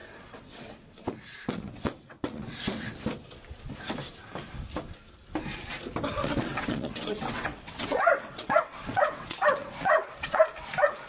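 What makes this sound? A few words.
dog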